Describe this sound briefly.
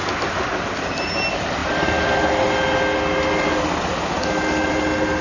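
Train horn sounding two long chord blasts.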